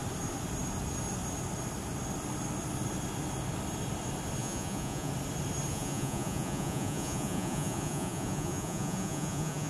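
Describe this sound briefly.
Jet airliner running steadily on the apron, a continuous rushing noise with a high turbine whine over it and no sudden changes.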